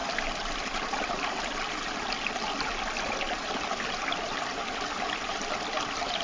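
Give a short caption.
Small aquarium's filter outflow trickling steadily into the tank water, a constant gentle splashing hiss without pause.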